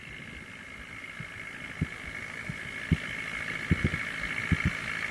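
Engines of farm machinery, a combine harvester towing a rice-laden tractor through mud, running steadily and growing gradually louder. A few irregular dull low knocks come in over the second half.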